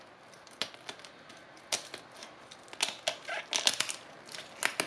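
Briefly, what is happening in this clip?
Kitchen shears cutting through crisp roast duck skin and bone.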